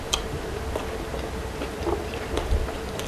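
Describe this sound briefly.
A person biting into and chewing a mouthful of chili cheeseburger, close to the microphone. Small scattered mouth clicks come through.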